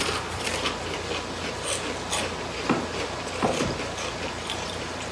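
Chewing of crunchy baked pea crisps: faint, irregular crackles with a couple of louder crunches a little past the middle.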